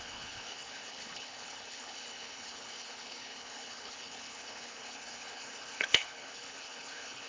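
Steady faint whirring room hum, with two quick sharp wooden clicks about six seconds in as the mahogany lid is handled against the box.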